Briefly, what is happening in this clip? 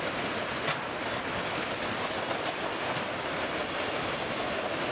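Empty autorack cars of a long freight train rolling past, steel wheels running on the rails.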